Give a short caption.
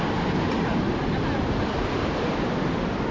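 Ocean waves breaking on a beach in a steady wash of surf, with wind noise on the microphone.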